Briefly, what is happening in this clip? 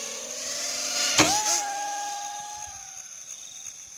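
Yizhan X4 micro quadcopter's motors and propellers whining, the pitch wavering up and down with the throttle. It grows louder as the drone passes close.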